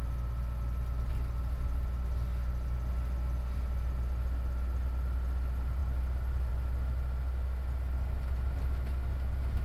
Madgaon, road, Colva beach to Madgaon railway station
India, Goa, Madgaon, Rickshaw